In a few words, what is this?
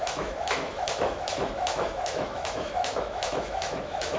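jump rope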